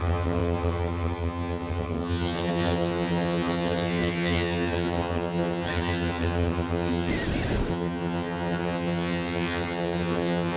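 Sea surf breaking and washing up the shore, the wash surging louder about two seconds in and several times after, with strong wind buffeting the microphone.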